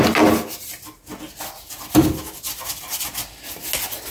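Hand wiping and rubbing on a car's engine bay surfaces during detailing: a few short rubbing strokes, near the start, about two seconds in and about four seconds in, with quiet gaps between.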